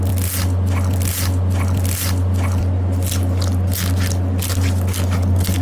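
Small foam beads in a glass bowl crunching as a hand presses into them: short crisp crunches about once a second, coming faster in the second half.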